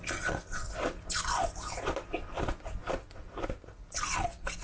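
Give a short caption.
Close-miked crunching and chewing of frozen purple flavoured shaved ice: many quick, irregular crunches as the packed ice is bitten off the block and chewed.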